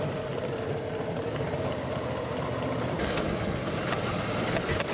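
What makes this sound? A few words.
motorcycle engine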